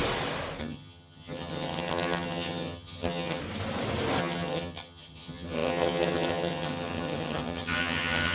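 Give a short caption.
A wooden sideboard pushed and dragged across the floor in three long scrapes with short pauses between them.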